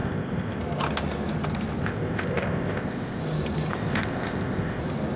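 Light clicks and scratching of fingers handling plastic wire connectors and cables inside an air-conditioner outdoor unit, with a sharper double click about four seconds in, over a steady low hum.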